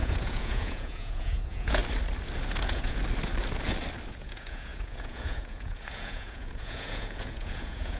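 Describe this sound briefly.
Specialized Demo 8 downhill mountain bike ridden fast down a dirt trail: wind buffeting the helmet camera, tyres rolling over dirt and the bike rattling.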